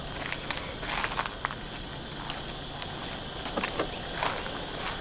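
Outdoor ambience: a steady high drone of insects, with scattered footsteps and rustling as someone walks round the car.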